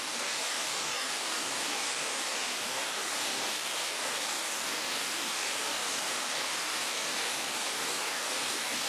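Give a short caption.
Borden Brook Falls, a small woodland waterfall cascading down stepped rock, rushing steadily.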